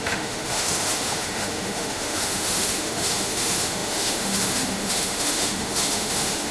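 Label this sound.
plastic glove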